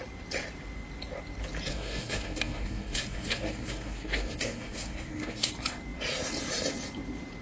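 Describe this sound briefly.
Close-up eating sounds of braised fish.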